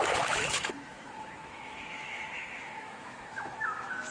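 Water splashing as a dhole rushes a spotted deer fawn in shallow water: a burst of loud splashes in the first second. After that it is quiet apart from a few faint, thin calls.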